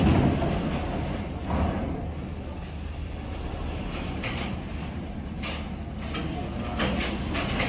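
Steady low diesel engine rumble from heavy vehicles, with a few short clanks and knocks in the second half.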